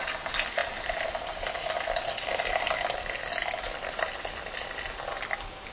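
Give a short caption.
Boiling water poured from a stainless steel saucepan into a glass measuring cup.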